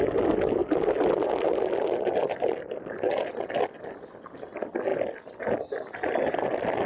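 Wind buffeting the microphone, with water splashing and lapping against the boat's hull; it eases and turns more uneven about two and a half seconds in.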